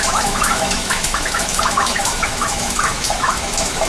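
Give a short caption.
Water running through a sewer pipe: a steady rush of flow with many small gurgles throughout.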